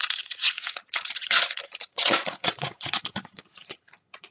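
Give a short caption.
Foil wrapper of a trading-card pack being crinkled and torn open by hand.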